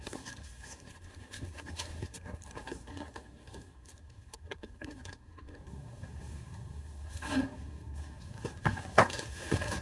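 Small clicks, ticks and crinkles of a flexible duct being worked onto an inline exhaust fan and its metal hose clamp tightened with a flathead screwdriver. A low hum comes in partway through, and a sharper knock sounds near the end.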